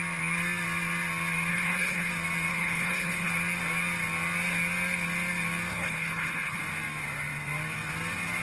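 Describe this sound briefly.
Arctic Cat snowmobile engine running at low, fairly steady revs with a gently wavering pitch, heard from the rider's seat.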